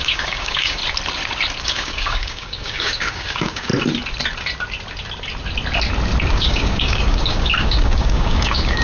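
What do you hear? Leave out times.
Chicken pieces deep-frying in hot oil in a cast-iron cauldron.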